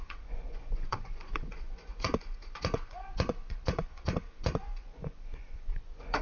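Tippmann TiPX paintball pistol firing: sharp pops, six at about half-second intervals, then a quick string of four near the end.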